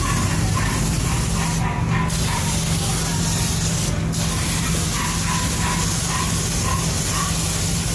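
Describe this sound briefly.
Gravity-feed paint spray gun hissing steadily as it sprays paint onto a truck's sheet-metal body.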